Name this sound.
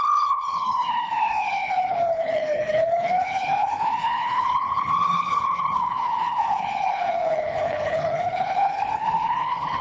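fire truck siren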